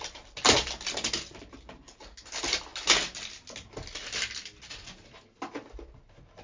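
Plastic wrapping crackling and cardboard rustling in irregular bursts as hands open a 2020 Mosaic football trading card box and pull out a pack.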